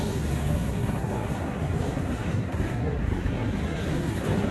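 Covered hopper cars of a freight train rolling past on steel rails: a steady low rumble of wheels on track.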